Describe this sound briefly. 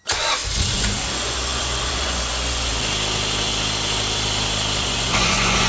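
1997 Acura Integra GS-R's 1.8-litre DOHC VTEC four-cylinder, fitted with an aftermarket Yonaka exhaust, idling steadily while its ignition timing is checked with a timing light after a distributor replacement.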